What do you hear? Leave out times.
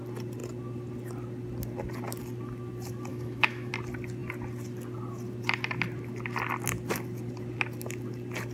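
Fingers squishing, pinching and folding thick slime: irregular sticky clicks and crackles, often in small clusters, over a steady low hum.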